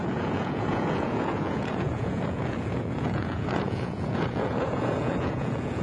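Steady wind buffeting the microphone on a moving motorbike, with rushing vehicle noise beneath.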